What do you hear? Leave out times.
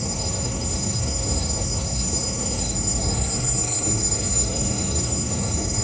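Steady, high-pitched shrilling of autumn crickets and other insects, with faint small bird chirps.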